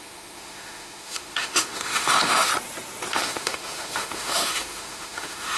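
Hollow plastic toy car handled and turned over in the hands: a string of sharp plastic clicks and short scrapes, starting about one and a half seconds in.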